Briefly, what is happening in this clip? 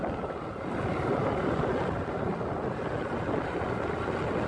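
Motorcycle being ridden, its engine running under steady wind and road noise.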